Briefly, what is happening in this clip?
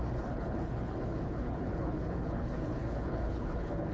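Steady engine and road noise of a moving car, heard from inside the cabin down by the pedals.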